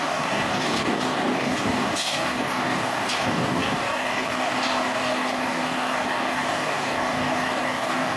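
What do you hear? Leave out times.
A Sterling AT9500 dump truck's Caterpillar C12 diesel engine running with a steady hum while the dump body is lowered, with a few sharp clicks scattered through it.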